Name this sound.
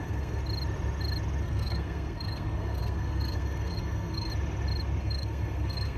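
insects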